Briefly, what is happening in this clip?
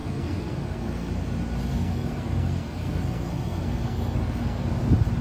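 Steady low hum of an outdoor air-conditioning unit running.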